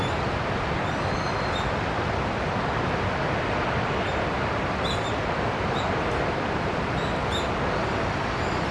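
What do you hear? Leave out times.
Senpiro Falls, a waterfall pouring down a granite cliff: a steady rush of falling water, with a few faint bird chirps now and then.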